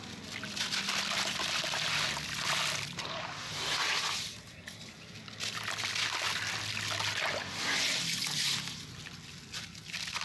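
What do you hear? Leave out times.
Dry sand-cement lumps crumbled by hand into a tub of water: gritty crumbling.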